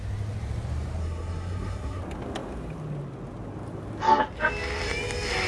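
Low, steady rumble of a pickup truck driving by, starting after a brief silence. Near the end come two short, loud bursts, the first the louder, as an old car radio's dial is tuned between stations.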